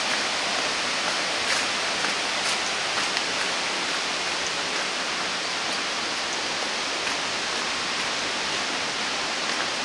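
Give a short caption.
Waterfall rushing steadily, an even continuous noise of falling water, with a few faint clicks here and there.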